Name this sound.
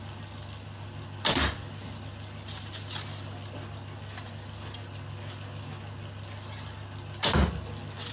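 bow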